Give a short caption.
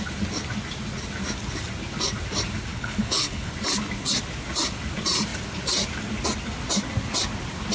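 European hedgehog huffing during courtship.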